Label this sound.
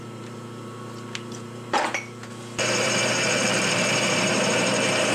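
metal lathe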